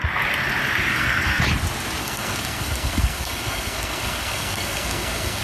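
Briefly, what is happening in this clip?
A few sharp clicks and knocks.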